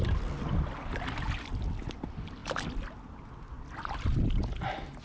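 Oars of a small inflatable boat being rowed, splashing and pulling through the water, with a few short knocks along the way. A low rumble of wind on the microphone at the start.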